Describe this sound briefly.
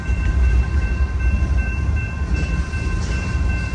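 BNSF manifest freight train's cars rolling past over the diamond crossing: a heavy, steady low rumble with irregular wheel clacks. A steady high tone rings over it throughout.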